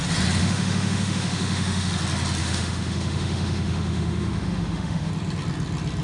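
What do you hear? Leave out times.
Truck engine running at idle, with a steady low pulsing beat.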